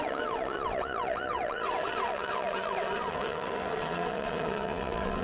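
A yelping siren, its pitch sweeping up and down about three times a second, fading out a little past halfway, over a steady hum.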